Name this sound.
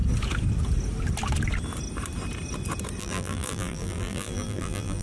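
fish scaling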